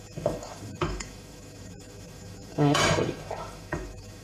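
A cooking spoon knocking against a frying pan and a plate as sauced gnocchi are scooped out and served: a few light knocks, then one louder clank that rings briefly about three seconds in, followed by two softer taps.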